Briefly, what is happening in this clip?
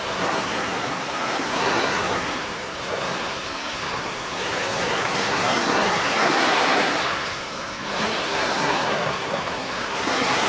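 Small waves breaking and washing up over a sandy beach.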